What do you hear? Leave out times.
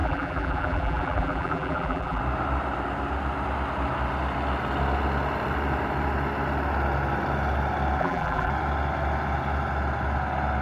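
Belarus tractor diesel engine running steadily under load while pulling a fully loaded sugarcane trolley.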